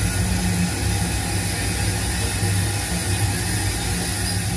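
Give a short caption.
A 7mm-scale (0 gauge) model steam locomotive running slowly along the track.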